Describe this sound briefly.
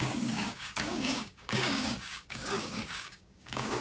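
A plastic scraper tool rubbed in about five strokes over the plastic protective film of a diamond-painting canvas, smoothing the canvas flat.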